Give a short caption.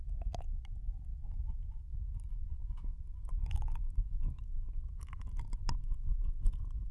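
Ear-licking ASMR into the right ear of a binaural microphone.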